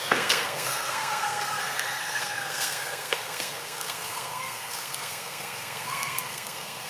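Outdoor forest ambience: a steady hiss with a few faint short chirps and whistles, scattered light ticks, and one sharp click about half a second in.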